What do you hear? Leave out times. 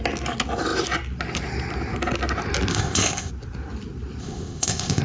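Small hard plastic action-figure parts clicking and scraping against each other as fingers try to snap a fist onto the figure's arm.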